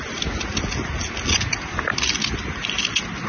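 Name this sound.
scraping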